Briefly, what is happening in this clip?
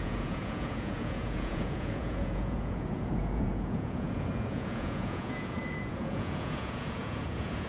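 Container freight wagons rolling past: a steady rumble of steel wheels on rail, with a few brief faint high squeals from the wheels.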